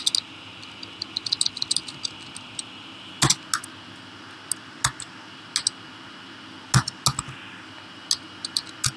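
Typing on a computer keyboard: irregular keystrokes, a run of light quick taps in the first two seconds, then sparser, louder key presses.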